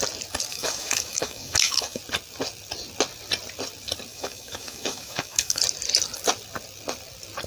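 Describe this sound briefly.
Close-miked eating of an egg roll with an instant-noodle filling: a steady run of wet chewing clicks, bites and soft crunches.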